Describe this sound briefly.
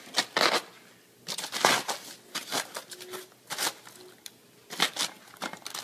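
Aluminium foil of a Jiffy Pop pan crinkling and tearing in irregular bursts as its puffed-up dome is cut open after the popcorn has finished popping.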